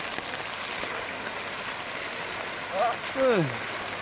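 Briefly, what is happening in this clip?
Floodwater rushing across a street in a steady wash of noise.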